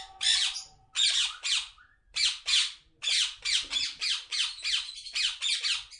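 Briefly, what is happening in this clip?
Parrot squawking.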